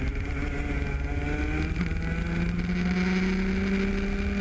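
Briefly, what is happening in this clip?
Rotax Junior Max 125 cc two-stroke single-cylinder kart engine heard from onboard at race pace.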